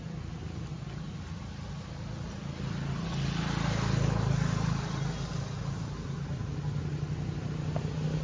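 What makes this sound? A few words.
motor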